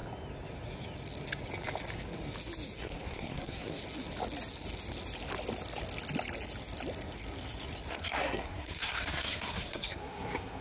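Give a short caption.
Spinning reel being cranked with light clicks while a hooked trout is played in.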